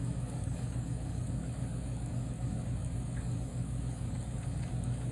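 A steady low rumble of an engine idling in the background, with a faint even hiss over it.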